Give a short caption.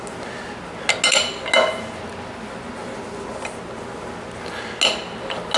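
Sharp metal clinks from a ratchet and a large adjustable wrench working the nut of a harmonic balancer installation tool, which is pressing the balancer onto a small-block Chevy V8's crankshaft.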